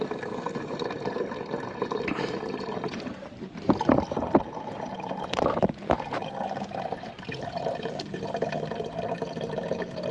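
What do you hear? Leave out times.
Filtered water running in a steady stream from a SimPure gravity water filter into a plastic 1-gallon jug.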